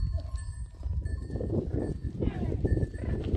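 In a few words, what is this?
goat herd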